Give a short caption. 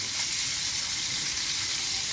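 Whole fish frying in hot oil in a metal wok over a wood fire: a steady, even sizzle as the fish nears browning.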